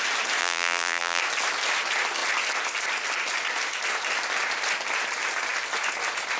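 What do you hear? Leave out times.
Audience applauding: many people clapping together in a steady round.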